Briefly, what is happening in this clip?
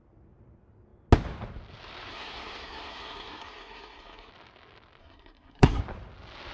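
Aerial firework shells bursting with sharp bangs.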